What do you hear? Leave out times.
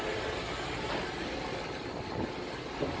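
Steady drone of a cruise ship's engine-room machinery, with a constant hum and a few small clicks and knocks.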